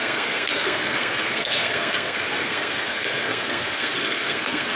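Bamboo-shoot curry boiling in a large wok, a steady bubbling hiss with a few sharp clicks scattered through it.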